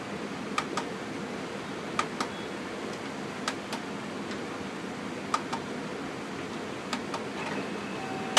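Plastic control-panel buttons on an HP Color LaserJet 2600n clicking as they are pressed, mostly in quick press-and-release pairs about every second and a half. About seven and a half seconds in, once Cleaning Mode has been chosen, the printer's mechanism starts up with a steady whine and a few louder clacks.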